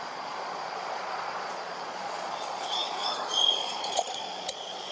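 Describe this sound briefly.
Outdoor tree-canopy ambience: a steady high insect drone over an even background hiss.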